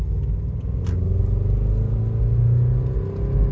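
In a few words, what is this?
car engine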